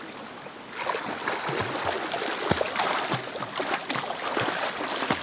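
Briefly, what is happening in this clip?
Shallow rocky stream running steadily.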